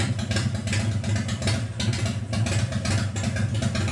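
Freshly built V-twin motorcycle engine in a custom chopper, idling steadily with a fast, even pulsing beat.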